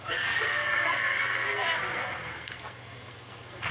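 A horse whinnying: one long call about two seconds, starting high and wavering, then fading away.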